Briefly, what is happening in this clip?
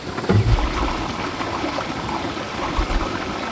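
Food cooking in a pan: liquid bubbling steadily.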